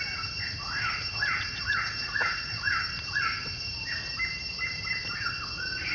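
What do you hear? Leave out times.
Rapid, continuous bird chirping over a steady high-pitched insect drone.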